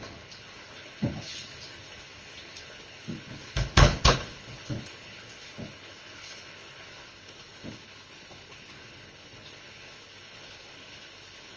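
Kitchen cookware clatter: scattered knocks of a pan or utensil, the loudest two close together about three and a half seconds in, over a faint steady hiss.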